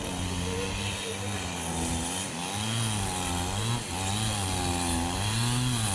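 Two-stroke chainsaw cutting wood, its engine pitch sagging and rising again and again, about once a second, as the chain bites and frees.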